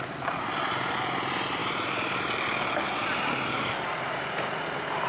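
A motor vehicle running close by, a steady mechanical noise that gets louder about half a second in, with indistinct voices in the background.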